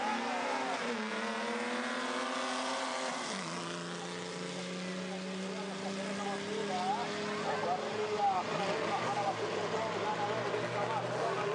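Drag-racing car engines running at full throttle down the strip, one of them a Ford Falcon pickup ("Falconeta"). The pitch climbs and drops sharply at each gear change, about one and three seconds in, then settles into a steady drone as the cars pull away. Crowd voices run underneath.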